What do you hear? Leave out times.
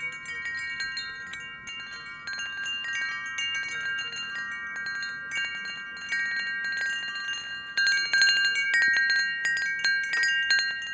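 Wind chimes ringing. Several notes are struck at uneven moments and ring on, overlapping one another.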